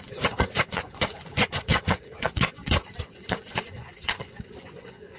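Chef's knife slicing an onion on a wooden cutting board: a quick run of sharp knocks as the blade cuts through and hits the board, about four a second, stopping a little after the middle.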